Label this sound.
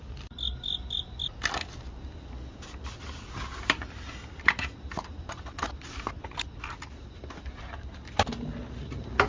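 insect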